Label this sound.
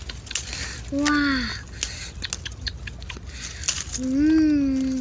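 wood chopping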